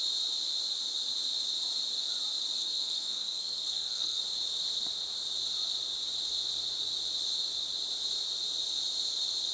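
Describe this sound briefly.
Rainforest insect chorus: a steady, unbroken high-pitched shrilling drone.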